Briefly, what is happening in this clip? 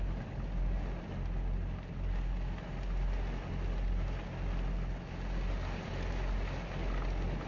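Semi truck's diesel engine idling with a low, even throb, and rain pattering on the cab.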